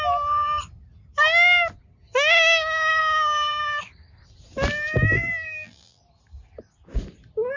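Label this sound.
cat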